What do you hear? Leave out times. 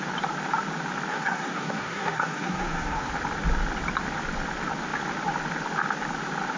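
Underwater ambience picked up by a camera in a waterproof housing.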